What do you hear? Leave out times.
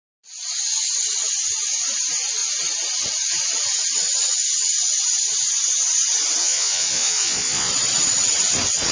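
Plasma cutter torch hissing steadily as it cuts through a steam locomotive's boiler tubes at the tube plate, with light crackling under the hiss.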